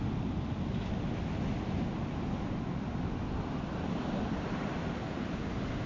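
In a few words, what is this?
ocean waves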